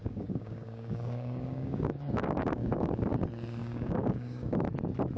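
Gusting wind buffeting the phone's microphone in rough, uneven blasts, with a steady low droning hum underneath in two stretches, about half a second in and again past the middle.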